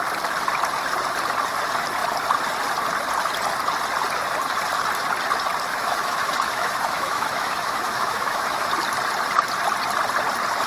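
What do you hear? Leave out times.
Small creek spilling over a rock ledge into a pool: a steady, even babbling and splashing of running water.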